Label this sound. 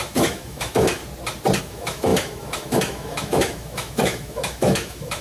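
cat flap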